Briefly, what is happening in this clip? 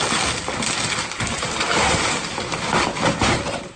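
Rustling and crinkling of a tripod's black carry bag and clear plastic wrapping as the tripod is pulled out and handled, with irregular scrapes and light knocks.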